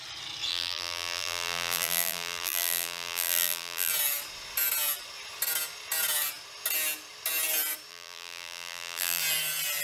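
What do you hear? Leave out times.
Angle grinder grinding down the edge of an aluminium sheet, a steady motor whine over grinding noise.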